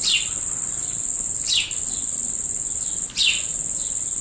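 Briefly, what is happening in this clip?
Crickets trilling as one continuous high-pitched sound.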